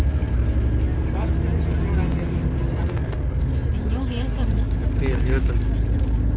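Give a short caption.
Cabin noise inside a moving city bus.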